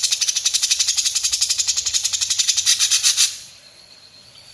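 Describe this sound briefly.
A caged leafbird (cucak cungkok) singing hard: bouts of very fast, high chattering notes broken by short pauses.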